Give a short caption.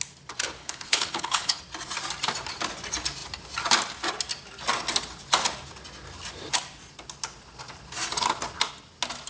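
Irregular clicks, taps and scrapes of plastic and circuit board as wire connectors and a flat ribbon cable are pushed into the sockets of an inkjet printer's main board.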